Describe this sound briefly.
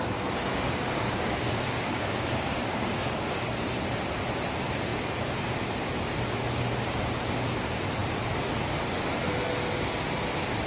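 Several original Lionel standard gauge toy trains running at once on the layout's metal track, making a steady, even rumble of wheels and motors.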